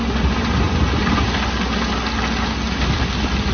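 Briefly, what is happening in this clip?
Heavy earthmoving machine's diesel engine running steadily.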